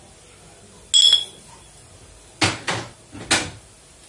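A sharp clink of kitchenware with a brief ring about a second in, then three short scraping, shaking sounds about half a second apart, as ground black pepper is added to raw chicken breasts.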